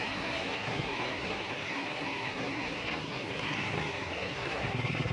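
Fast-flowing floodwater rushing steadily past the bank, with a few faint knocks. A low, pulsing drone comes in about four and a half seconds in and is the loudest thing near the end.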